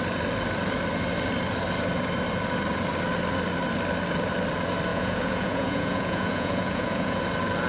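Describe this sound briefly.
Kubota DC-93 combine harvester's diesel engine running steadily at a constant pitch as the machine travels along on its tracks.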